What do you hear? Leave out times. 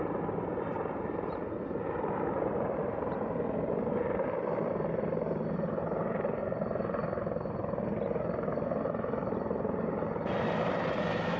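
Bell 412 four-bladed twin-engine helicopter flying past, with a steady beat of rotor and turbine whose pitch slowly rises and falls.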